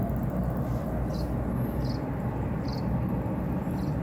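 Outdoor ambience: a steady low rumble with a few faint, short high chirps, about one and a half seconds in, at two seconds and near three seconds.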